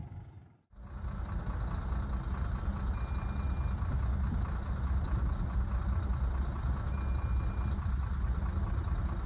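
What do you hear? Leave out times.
Heavy diesel engines of earthmoving machines (bulldozer and dump trucks) running, in several cut-together shots. In the first a back-up alarm beeps.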